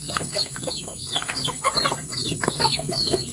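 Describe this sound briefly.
A flock of Filipino native chickens clucking while feeding, with a busy run of short, high, falling peeps over the clucks.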